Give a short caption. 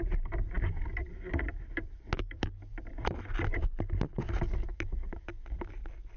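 Frog gig with a camera strapped to it being thrust and dragged through brush and leaves: rustling with many sharp knocks and clatters over a low handling rumble.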